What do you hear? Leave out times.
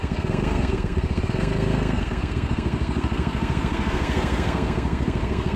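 A 125cc motorcycle's engine running while riding, under heavy wind rumble on an action camera's microphone.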